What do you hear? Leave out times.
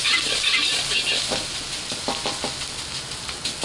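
Fried rice sizzling in a wok over a high gas flame while a metal ladle stirs and scrapes it in bursts.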